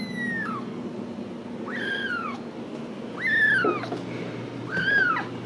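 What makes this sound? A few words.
kitten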